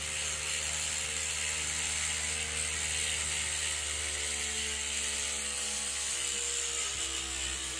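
Gyroscope's 730-gram aluminium flywheel rotor spinning on a 550 DC motor at about 4,000–4,500 RPM: a steady motor hum and whine, its pitch sinking slightly. A buzzing vibration runs through it, which the builder puts down to an imperfect centre hole in the rotor leaving a little play.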